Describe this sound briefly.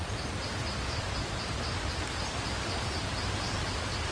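An insect trilling in an even, steady pulse, high-pitched, over a low outdoor rumble.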